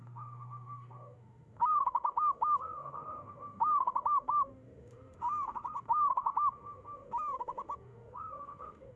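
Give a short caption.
Zebra dove (perkutut) cooing.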